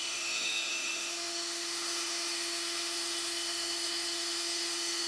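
Shop vac running as a blower, its motor having just spun up and now holding a steady, high whine. Its exhaust hose is blowing air into a tractor's hydraulic tank to drive the leftover flush water out of the drain.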